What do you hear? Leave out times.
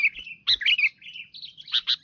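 Sooty-headed bulbul (kutilang) singing persistently: loud, quick, bubbly chirping phrases one after another, with only short pauses between them.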